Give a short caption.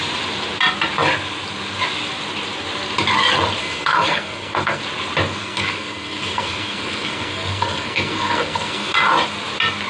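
Sliced onions sizzling in hot oil in a metal kadhai, with a metal ladle stirring them and scraping and clinking against the pan now and then.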